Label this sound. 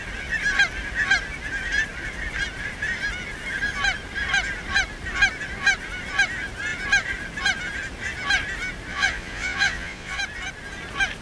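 goose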